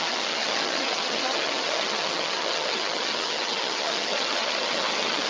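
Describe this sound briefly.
Steady rush of water from a waterfall and its river: an even, unbroken hiss.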